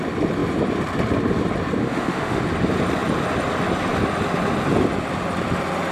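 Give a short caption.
Kubota DC105X combine harvester working through standing rice: its diesel engine runs steadily under load together with the cutting and threshing machinery, one continuous loud mechanical noise.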